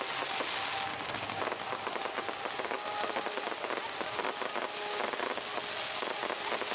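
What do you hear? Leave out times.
Fireworks crackling: a dense, continuous stream of rapid sharp pops from bursting crackle stars.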